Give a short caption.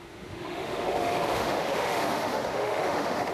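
NS VIRMm double-deck electric intercity train passing over a level crossing.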